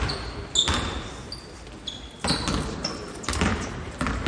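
A basketball bouncing on a hardwood gym floor, several separate thuds, with short high-pitched sneaker squeaks as players cut and stop.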